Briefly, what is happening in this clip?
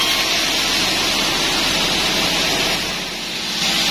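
Band sawmill running with its blade cutting lengthwise through a joar log: a steady mechanical drone.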